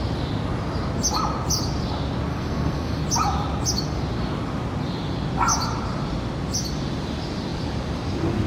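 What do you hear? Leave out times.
Birds calling.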